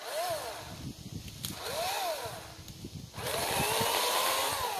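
Greenworks 80-volt battery chainsaw's electric motor whining up and back down in two short trigger pulls, then running for about a second and a half before winding down.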